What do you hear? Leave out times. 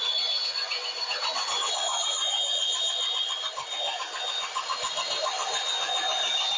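Drill-driven sanding drum grinding the metal shoe of a DeWalt DCS573 circular saw, taking material off to make the base plate flat and square. A steady high whine with a harsh grinding hiss that swells and eases as the plate is pressed on and lifted, dipping briefly several times.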